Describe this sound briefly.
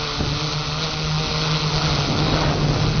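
Strong wind buffeting the microphone in a loud, continuous rush, over the low hum of a quadcopter drone's motors and propellers.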